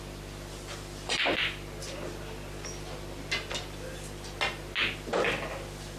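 Pool balls clicking: a sharp knock of a shot about a second in, and two more sharp clicks about four and a half seconds in.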